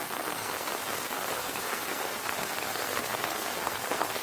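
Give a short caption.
Steady rain falling on a flooded, muddy lane: an even, unbroken hiss of rain on ground and running water, with no let-up.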